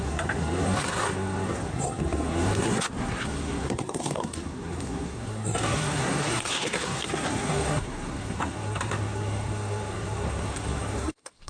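A car engine running slowly as its tyre rolls over and crushes small objects, with a steady low hum and a scatter of sharp cracks and crunches.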